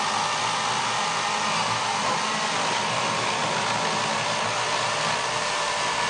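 WEN 40-volt battery chainsaw running steadily, its chain cutting through stacked 4x4 lumber with light, even feed from a small weight hung on the bar and no downward push: a steady electric whir over the hiss of the chain in the wood.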